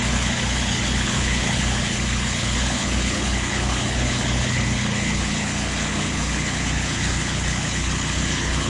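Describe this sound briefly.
Steady low mechanical hum with a fast, even throbbing pulse.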